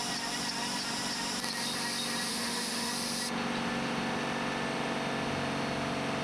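Router spindle of a DIY CNC router running steadily with many steady tones while its end mill cuts aluminum plate. A high hiss on top drops away suddenly about three seconds in, and the motor keeps running.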